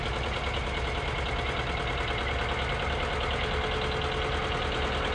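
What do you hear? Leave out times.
John Deere 830's two-cylinder diesel engine running steadily at low speed with an even, rapid beat.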